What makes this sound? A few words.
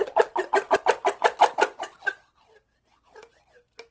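clicking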